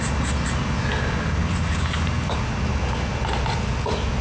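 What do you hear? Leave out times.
Paintbrush scrubbing paint onto a model railway's scenery base.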